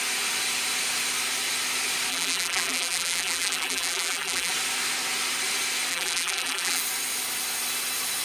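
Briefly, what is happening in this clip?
Sawmill band saw running and cutting through a meranti log: a steady machine whine with a high hiss.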